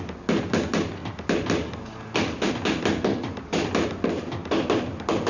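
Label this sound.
mallet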